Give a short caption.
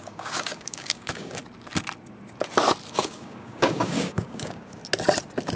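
Football card boxes, packs and cards being unwrapped and handled: plastic wrap crinkling among light knocks and scrapes of cardboard.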